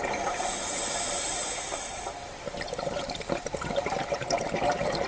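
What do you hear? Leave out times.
Scuba regulator breathing heard underwater.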